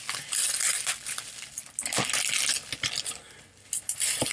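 Plastic wrap and a plastic bag being torn open and crinkled while unwrapping a package, in irregular bursts of rustling and crackling.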